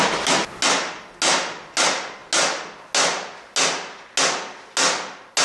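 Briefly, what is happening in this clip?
A string of about twenty hammer blows, each ringing briefly, as the steel ball peen hammer head is driven down onto its new wooden handle.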